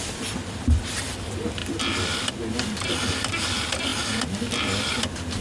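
Gloved hands handling a Nikon AF-S NIKKOR 24-120mm f/4 zoom lens on a DSLR body: cloth rubbing on the ribbed lens barrel as it is turned, with a dull thump about a second in and several light clicks.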